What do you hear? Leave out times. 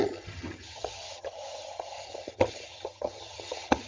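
Spin mop and plastic bucket being handled: clatter and knocks of the mop against the bucket.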